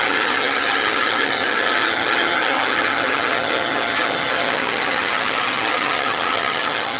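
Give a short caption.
Diesel engine of a loaded Hino dump truck running steadily under load as the truck drives slowly past, carrying a full bed of limestone.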